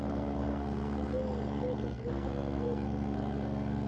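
Heavy tractor diesel engines running steadily and loudly during a tractor tug-of-war, their note dipping briefly about two seconds in, with crowd shouts over them.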